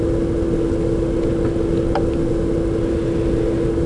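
Steady background hum with a constant tone and an even hiss, with one faint click about two seconds in.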